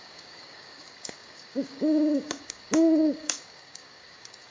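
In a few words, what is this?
hooting call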